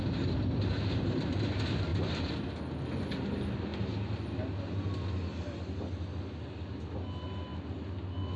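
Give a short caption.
Inside a moving electric city bus: a steady low drive hum and road noise.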